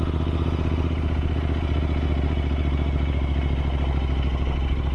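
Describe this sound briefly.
Royal Enfield Interceptor 650 parallel-twin engine running under way.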